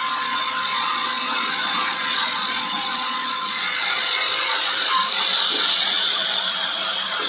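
Trim router spindle on a small CNC machine running at high speed as its bit cuts through foam board: a steady high whine over a constant hiss.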